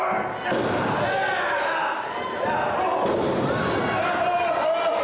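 Wrestlers' strikes and a body hitting the ring mat: thuds and slams, one louder impact about half a second in, with voices calling out over them.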